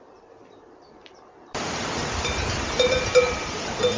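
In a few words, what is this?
cowbell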